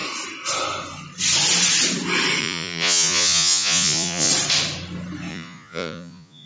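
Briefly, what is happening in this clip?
Chalk scratching on a chalkboard as words are written.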